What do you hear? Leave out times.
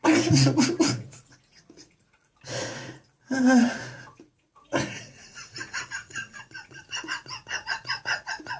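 A man coughing and laughing in bursts.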